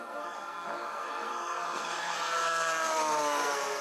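Radio-controlled scale model Spitfire's engine on a low fly-past. The buzz swells to its loudest between two and a half and three and a half seconds in, and its pitch drops as the plane goes by.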